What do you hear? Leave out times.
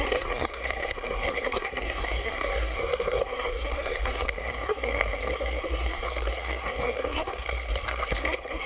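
Mountain bike riding over a dirt singletrack, heard through a handlebar-mounted GoPro in its housing: a loud, steady rumble of tyres, vibration and wind, with a few short knocks from bumps.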